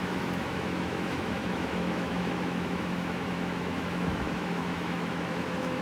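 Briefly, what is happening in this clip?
Vintage Berns Air King box fan running steadily on high, a low motor hum under the rush of air from its blades. It is on its first run after years of sitting unused, dusted out but not oiled.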